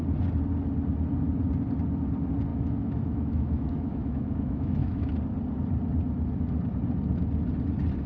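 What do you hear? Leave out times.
Steady low road and engine rumble of a moving car, heard from inside its cabin, with a few brief thumps scattered through it.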